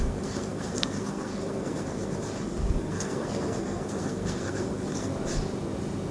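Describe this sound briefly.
Felt-tip permanent marker writing on paper: faint scratchy strokes.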